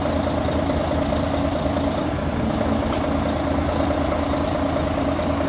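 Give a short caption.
2005 Mercedes-Benz Actros truck's diesel engine idling steadily with a constant hum, while it drives the hydraulics of its loader crane.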